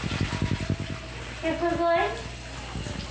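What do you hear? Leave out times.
Garden hose spraying water onto a dog and the wet patio, a steady hiss with some splashing.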